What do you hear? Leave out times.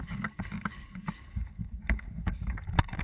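Movement noise picked up by a body-worn GoPro action camera: footsteps, small clicks and gear rattle over a low rumble of wind and handling on the microphone.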